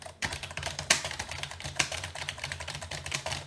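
Rapid typing on a computer keyboard: a dense, fast stream of key clicks over a low hum.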